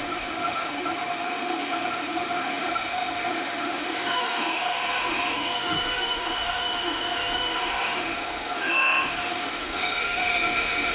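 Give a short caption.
Experimental electroacoustic sound performance: a dense, steady drone of many held tones over a hiss.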